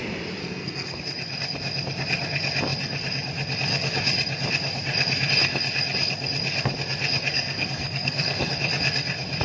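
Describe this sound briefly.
Freight train wagons running past close by, a loud, dense rail noise.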